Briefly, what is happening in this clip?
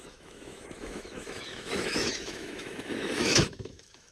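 Arrma Kraton V4 6S RC truck's brushless motor whining up and down in pitch as it accelerates, with tyres churning gravel. Sharp knocks and thuds from jumps and landings break in several times.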